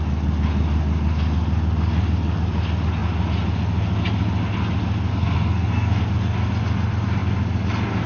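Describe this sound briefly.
Union Pacific work train of flatcars rolling slowly past, with a steady low engine drone.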